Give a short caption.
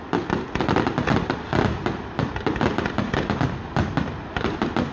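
Aerial fireworks display: a loud crackling hiss from bursting shells fades to a brief lull.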